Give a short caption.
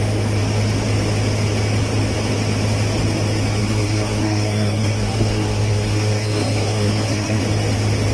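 Condenser tumble dryer running with a steady low hum and whirr, tested for the customer's complaint that it is noisy inside.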